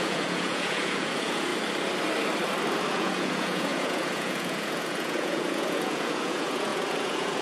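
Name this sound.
traffic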